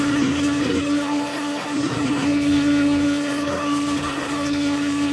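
Carpet-cleaning extraction machine running steadily, its vacuum humming on one steady tone over a rushing hiss as the wand is drawn across the rug to pull out the rinse water.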